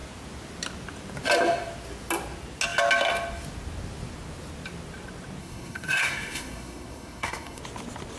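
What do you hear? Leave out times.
Metal clanks, knocks and scrapes as the camshaft cover is worked loose and lifted off a diesel engine's cylinder head, with tools knocking against the cover and head. About six sharp clanks come at irregular intervals, with lighter clicks between.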